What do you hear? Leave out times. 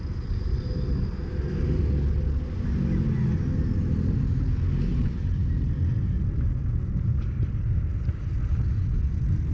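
Steady low wind rumble on the microphone of a handlebar-mounted camera on a moving bicycle, with motorcycle and car traffic passing on the road.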